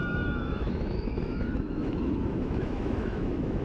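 Wind rushing hard over the microphone on a B&M wing coaster mid-ride, with the train's rumble underneath. Riders scream in long, held cries during the first second or two.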